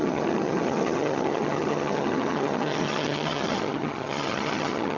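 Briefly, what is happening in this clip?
Ride-on miniature live-steam train running along its track: a steady rumble and clatter of small wheels on the rails.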